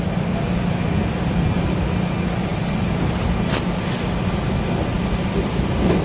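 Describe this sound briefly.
Interior ride noise of a SEPTA Regional Rail electric railcar in motion: a steady rumble with a continuous low hum.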